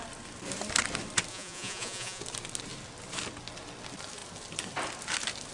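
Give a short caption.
Battered jeon sizzling and crackling as it fries in oil in a hot pan.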